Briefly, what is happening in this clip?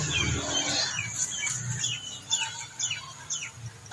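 Small birds chirping.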